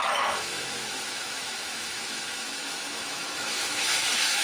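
Diced onion and minced garlic sizzling in olive oil in a stainless-steel pan: a short loud burst of noise right at the start, then a steady soft sizzle. About four seconds in it grows louder as a wooden spoon starts stirring the pan.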